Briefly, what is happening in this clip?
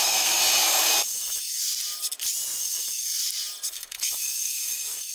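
Mitre saw cutting through a glued-up blank of African hardwood and ash, a loud steady cutting noise over the motor's whine.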